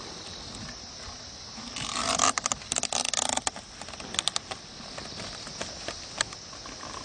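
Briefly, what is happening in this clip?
Scraping, scuffing and clicking of an ox-drawn wooden plough and hooves working dry soil.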